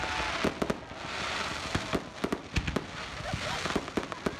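Fireworks display: a rapid, irregular string of sharp bangs from bursting aerial shells over a continuous hiss.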